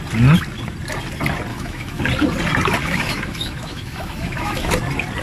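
Water trickling and lapping around a pedal-powered water bike on a lake, with faint voices in the background.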